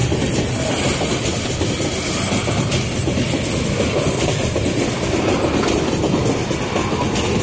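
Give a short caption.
Empty iron-ore freight wagons rolling past close by: a steady rumble of steel wheels on rail, with occasional clicks and clatter over the rail joints.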